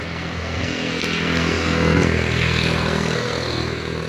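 A motor vehicle's engine with a steady low hum, under a broad rushing noise that swells toward the middle and then fades.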